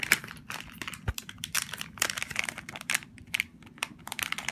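Plastic Lego Minifigures blind-bag packet being crinkled and pulled open by hand: a dense, irregular run of crackles.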